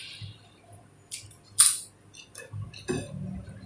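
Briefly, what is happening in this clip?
Crisp papad (papadam) cracking and crackling as it is broken by hand on a plate.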